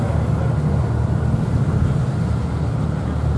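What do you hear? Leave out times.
A diesel-electric locomotive drawing a passenger train slowly into a station, its engine a steady low drone that grows a little louder as it approaches.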